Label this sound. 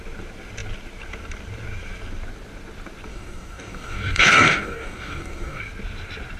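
ice runners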